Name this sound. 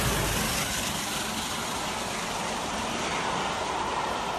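steam locomotive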